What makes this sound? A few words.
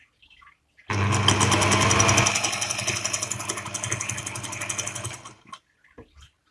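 sewing machine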